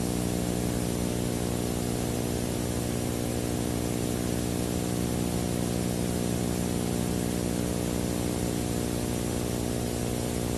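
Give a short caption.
Steady electrical hum with a faint hiss, unchanging throughout, and no live sound.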